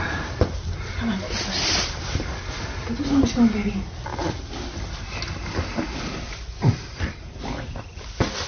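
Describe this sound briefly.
Straw bedding and the wet birth sac rustling and crackling as a newborn foal is rubbed down by hand, with a few short, low animal sounds.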